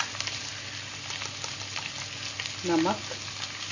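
Chopped okra with onions and green chillies frying in hot mustard oil over a high flame, sizzling and crackling steadily.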